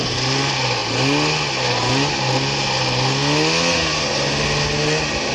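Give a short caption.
Snowmobile engine revving up and down again and again as the throttle is worked, over a steady rushing hiss.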